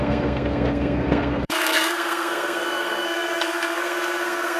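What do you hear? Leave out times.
Tracked excavator's diesel engine running steadily while the machine carries a set of skid steer pallet forks.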